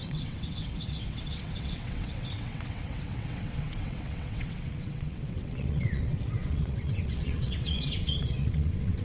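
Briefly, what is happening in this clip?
Birds chirping.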